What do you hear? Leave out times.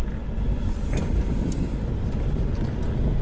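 Motorhome driving slowly, heard from inside the cab: a steady low rumble of engine and road noise.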